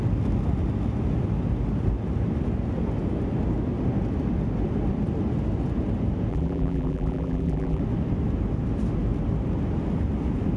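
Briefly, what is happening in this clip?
Cabin noise in an Airbus A320 descending on approach: the steady rush of airflow and drone of the engines, heavy in the low end.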